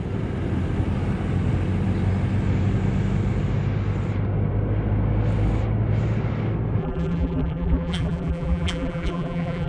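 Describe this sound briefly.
Car engine hum and road noise heard from inside the moving car's cabin.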